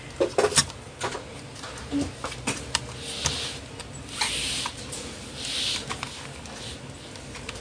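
Small clicks, taps and scratching of fingers working ribbon-cable connectors on an open laptop's motherboard, with a few short rubbing hisses in the middle.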